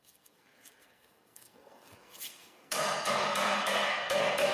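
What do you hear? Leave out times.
Hammer blows on a steel punch driving a U-joint bearing cup out through the yoke of a rusty driveshaft.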